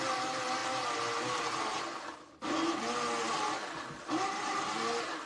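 Small personal blender running, blending chunks of ripe papaya with very little water; the motor's pitch wavers as the load shifts. It cuts off briefly about two and a half seconds in and again near the end, starting again each time.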